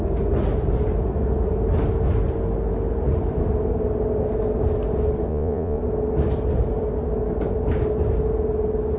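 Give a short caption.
Scania K280UD double-decker bus under way, heard from inside the lower deck.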